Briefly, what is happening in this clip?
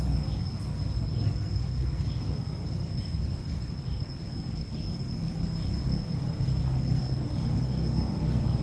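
Cicadas singing: a steady high-pitched drone.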